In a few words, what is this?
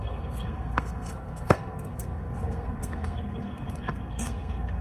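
tennis racket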